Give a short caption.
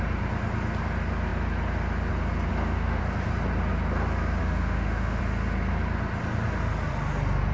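Kubota L39 backhoe's diesel engine running steadily as the backhoe works the thumb.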